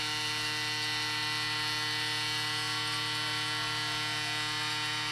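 Steady electrical mains hum with a buzzy edge, unchanging in pitch and level.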